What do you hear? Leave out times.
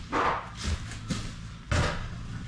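Demolition work: a string of irregular knocks and thuds as flooring and fixtures are torn out.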